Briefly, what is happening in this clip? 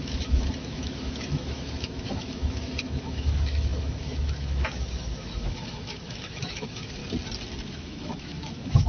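Inside a car driving on a wet road in the rain: a steady low hum of engine and tyres, with scattered raindrops tapping irregularly on the windscreen and roof.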